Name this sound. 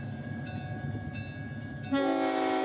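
train horn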